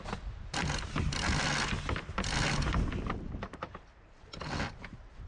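Sailing deck hardware on a Corsair F-27 trimaran being worked as lines are handled, in four mechanical spells of under a second each over a low rumble of wind and water.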